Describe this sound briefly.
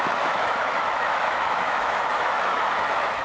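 A steam locomotive approaching at speed, its noise growing louder until it cuts off suddenly.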